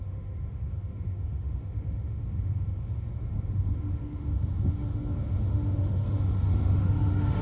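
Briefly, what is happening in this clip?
Norfolk Southern freight train passing at speed.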